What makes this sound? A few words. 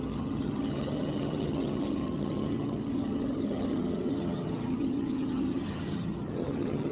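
road traffic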